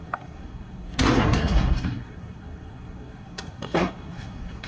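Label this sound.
door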